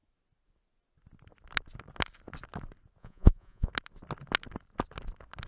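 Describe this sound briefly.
Irregular clicks, knocks and scraping from a camera worn by a dog, jostled and rubbed as the dog plunges through deep snow.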